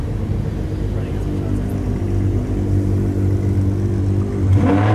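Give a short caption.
A Toyota GR Supra's engine running as the car rolls slowly at low speed, a steady low hum.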